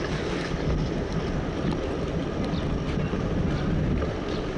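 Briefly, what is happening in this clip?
Steady wind rumbling on the microphone, with a few short clicks.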